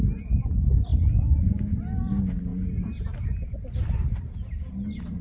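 Chickens clucking in a loose flock, many short calls overlapping. Near the end, a low, drawn-out moo from cattle begins.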